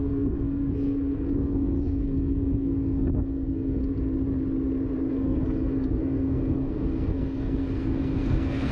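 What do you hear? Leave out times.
Motorbike engine running steadily under way.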